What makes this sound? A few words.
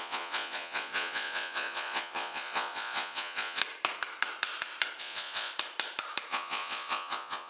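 wooden spoon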